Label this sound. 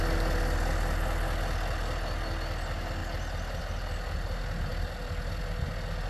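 truck engine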